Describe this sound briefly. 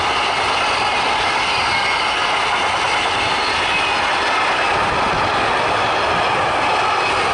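Wagons of a long mixed freight train (flat wagons, tank wagons and covered coil wagons) rolling past close by. Their steel wheels on the rails make a steady, loud rolling noise, with a thin high whine running over it.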